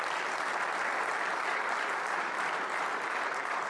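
Audience applauding steadily: dense, even clapping from a large room full of people.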